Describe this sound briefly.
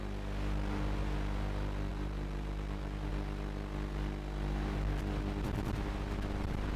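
QAV210 FPV racing quadcopter's motors and propellers running, picked up by its onboard camera: a loud, steady buzz of several fixed tones.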